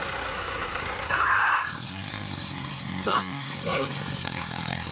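Tractor engine idling steadily from about halfway through, its pitch settling just after it comes in, with two short high chirps over it. Before that there is a drawn-out voice-like call over a low hum, and a brief hiss.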